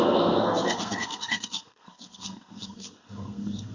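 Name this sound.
toothbrush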